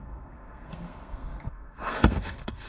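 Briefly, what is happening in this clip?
Metal hand tools clinking and knocking as they are handled.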